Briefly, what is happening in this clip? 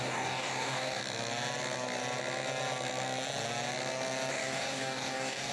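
Two-stroke chainsaw running, its pitch wavering.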